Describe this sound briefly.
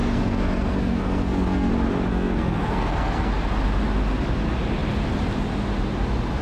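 City street traffic noise: a steady wash of vehicles passing on wet roads.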